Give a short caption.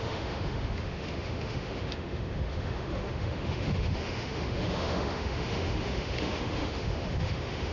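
Steady rush of a fast-flowing river washing against a rocky bank, mixed with wind buffeting the microphone as a low rumble.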